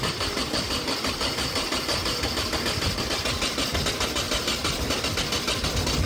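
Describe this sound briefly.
Nissan KA24DET four-cylinder being cranked over by its starter in an even, rapid chug.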